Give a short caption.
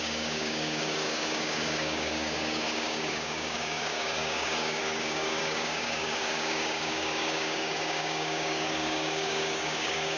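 A single-engine light propeller plane's engine and propeller, heard from inside the cabin.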